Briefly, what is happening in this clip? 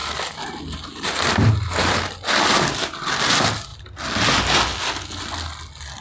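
Thin clear plastic bag crinkling and rustling as it is pulled off a pressure washer, in several short bouts.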